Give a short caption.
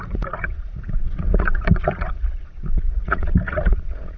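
Outrigger canoe paddle strokes heard close up from the paddle itself.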